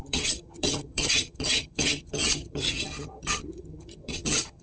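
Metal slotted spoon scraping against the inside of a metal kadhai (Indian wok) in about ten short rasping strokes, roughly two a second, as soft khoya is scraped out of the pan.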